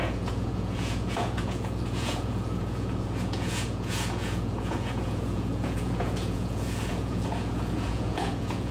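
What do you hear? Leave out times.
A spatula stirring ground beef with onion, tomato paste and water in a bowl: soft scraping with a few light clicks against the bowl, over a steady low hum.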